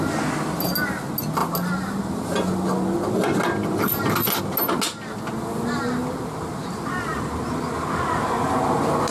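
Metal clinks and knocks of tools and suspension hardware while a new lower control arm is fitted under a car, with a cluster of sharp knocks three to five seconds in, over a steady background hum.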